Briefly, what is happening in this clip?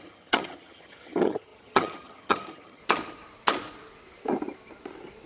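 A cleaver chopping taro on a wooden chopping board.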